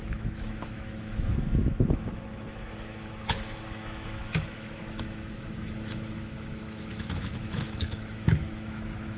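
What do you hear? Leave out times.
Boat motor running with a steady hum, under scattered knocks and thumps as a striped bass is handled on the boat's carpeted deck.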